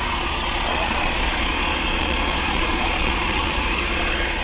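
Double-decker bus's rear-mounted engine idling steadily, heard close behind the bus.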